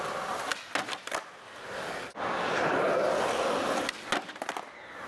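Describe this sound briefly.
Skateboard wheels rolling over rough asphalt, broken by sharp wooden clacks of the board popping, hitting a wooden grind box and slapping down on landing during hurricane grind attempts.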